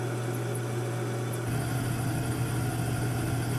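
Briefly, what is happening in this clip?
Metal lathe running with a steady hum, turning a nut blank in its chuck while the cutting tool shapes its outside.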